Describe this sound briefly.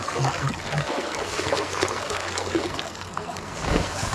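Kenai River current flowing and rushing, a steady wash of moving water.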